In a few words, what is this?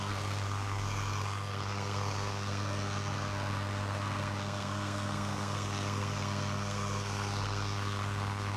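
paramotor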